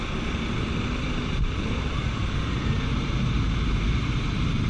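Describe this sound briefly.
Motorcycles riding in a group, heard from a microphone on one of the bikes: steady wind and engine noise.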